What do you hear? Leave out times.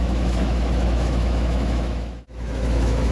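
Punni combine harvester's diesel engine and machinery running close by as it moves into the crop and cuts soybeans.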